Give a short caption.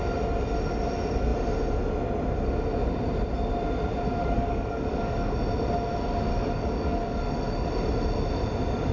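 DB ICE 3M high-speed electric train pulling out and moving off over the station tracks.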